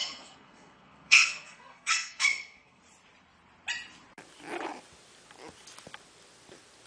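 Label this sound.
puppy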